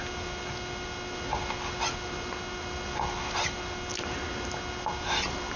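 Chef's knife slicing lemon peel into thin threads on a wooden cutting board: a few faint, irregular knocks of the blade meeting the board.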